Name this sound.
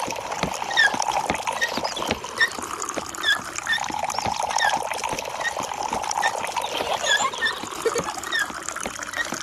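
cow, water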